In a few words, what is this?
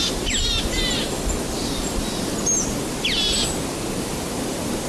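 birds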